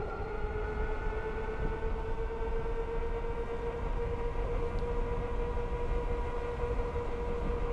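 Motor of a 48 V, 1000 W fat-tire e-bike whining under full throttle near top speed, its pitch rising slowly and then holding steady, over heavy wind rumble from a strong headwind.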